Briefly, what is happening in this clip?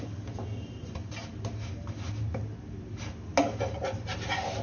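Wooden slotted spatula pressing and scraping a spinach paratha on a nonstick tawa, with scattered light taps and knocks against the pan.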